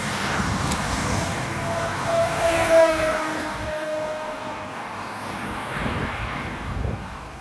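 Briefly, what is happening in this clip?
Road traffic passing, with wind buffeting the phone's microphone.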